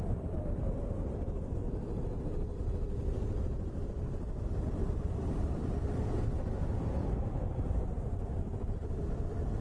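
Honda Grom (MSX125) 125 cc single-cylinder motorcycle engine running steadily under way, its pitch easing slowly lower, under heavy wind rumble on the low-mounted camera's microphone.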